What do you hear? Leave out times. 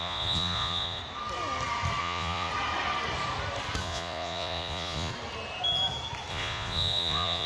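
Volleyball gym ambience in a large echoing hall: voices of players and spectators talking and calling, over repeated thuds of volleyballs being hit and bouncing on the court, with short high squeaks of sneakers on the floor.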